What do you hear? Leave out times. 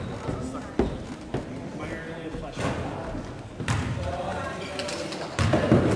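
A basketball bouncing on a hardwood gym floor as it is dribbled, with voices from the crowd and players going on throughout.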